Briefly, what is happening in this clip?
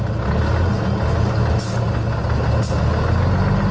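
LIAZ 706 truck's six-cylinder diesel engine working hard as the truck crawls through deep mud, its revs stepping up and down.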